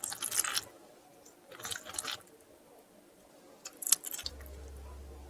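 Metal spoon cutting through a fried egg and scooping fried rice on a ceramic plate: two crackly, scraping passes, then a few sharp clicks of the spoon against the plate about three and a half seconds in. A faint low hum comes in near the end.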